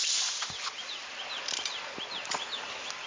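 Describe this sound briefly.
BB gun shots striking a large corrugated metal pipe.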